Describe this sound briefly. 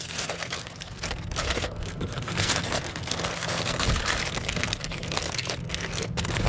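Aluminium foil crinkling and crackling as hands fold and press it around a sandwich.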